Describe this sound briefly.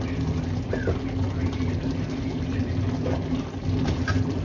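Curry simmering in an open aluminium pressure cooker on a gas stove.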